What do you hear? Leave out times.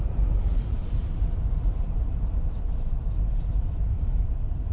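A car's steady low rumble of engine and road noise, running continuously without change.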